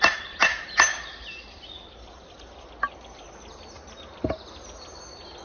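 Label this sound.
hand saw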